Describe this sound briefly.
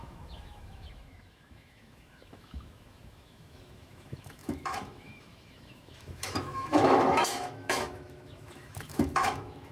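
Small sheet-metal wood stove and firewood knocking and clattering as wood is fed onto the embers.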